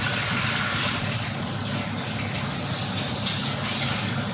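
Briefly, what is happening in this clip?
Large covered aluminium pot of soup boiling on the stove: a steady, even rushing noise.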